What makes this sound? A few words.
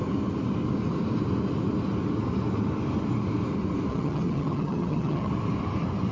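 blowtorch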